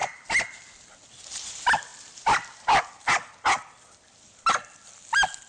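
Spanish water dog barking, about nine short, sharp barks, singly and in quick pairs, eager for a stick held up to be thrown into the river.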